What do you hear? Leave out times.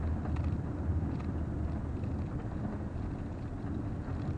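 Cabin noise of a 2020 Toyota RAV4 XLE driving slowly on a dirt and sand trail: a steady low rumble of engine and tyres, with scattered knocks and rattles as it rides over the rough track.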